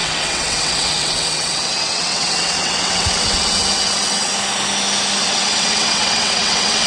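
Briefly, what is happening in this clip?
Electric hand mixer with wire whisk beaters running steadily as it beats flour into an egg-and-sugar batter.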